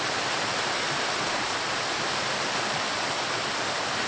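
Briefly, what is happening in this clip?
A waterfall cascading over rock ledges into a stream: a steady, even rush of falling water.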